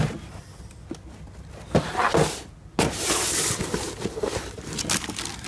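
Cardboard shoebox being handled and opened: a sharp cardboard knock about one and a half seconds in, then tissue paper rustling and crinkling for a second or two, with lighter scuffs after.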